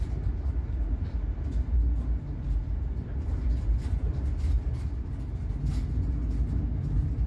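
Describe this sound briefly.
Moving passenger train heard from inside the carriage: a steady low rumble with irregular clicks and knocks of the wheels over the track.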